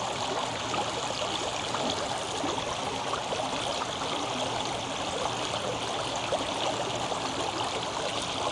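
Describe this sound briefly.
Shallow creek flowing over rocks: a steady, even rush of running water.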